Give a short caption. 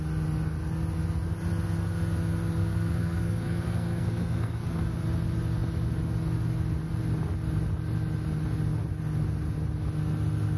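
Snowmobile engine idling low.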